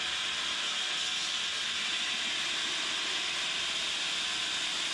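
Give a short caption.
Belt grinder running with a 120-grit ceramic belt while the bevels of a hardened steel kiridashi blade are cleaned up against it: a steady grinding noise.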